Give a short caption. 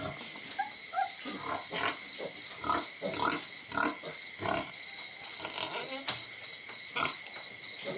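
Crickets chirping steadily.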